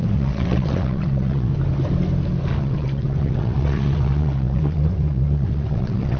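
Jet ski engine running at steady low revs, a continuous low hum, with a hiss of wind and water over it.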